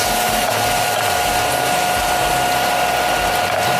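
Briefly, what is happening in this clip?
Chicken wings frying in hot oil in a stainless steel pan.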